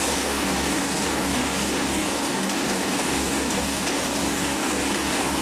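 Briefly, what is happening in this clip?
Engine of a trailer-mounted sewer jetter running at a steady, unchanging speed.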